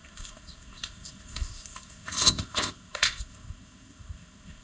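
Light clicks and rattles of pliers, wires and plastic twist-on wire nuts being handled while the fixture's leads are spliced, with a few sharper clicks in the middle.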